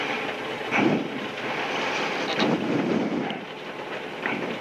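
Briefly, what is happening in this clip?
Subaru Impreza WRX STi rally car's turbocharged flat-four engine running near idle with short throttle blips, heard from inside the cabin.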